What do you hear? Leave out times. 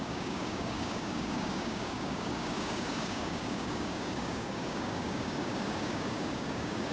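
Heavy ocean surf churning through a narrow rock inlet: a continuous loud rush of foaming water that swells a little each time a wave surges in and breaks against the rock walls.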